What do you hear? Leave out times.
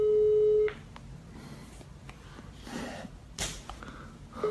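Telephone ringback tone over a phone's speaker.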